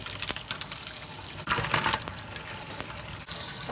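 Water from a kitchen sink sprayer and faucet hissing onto a pile of ice cubes in a stainless-steel sink. Sharp clicks and a louder gush come in the first half, then it settles into a steady rush.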